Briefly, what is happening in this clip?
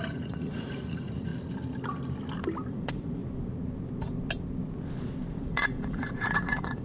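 Hot drink poured from a thermos flask into a cup.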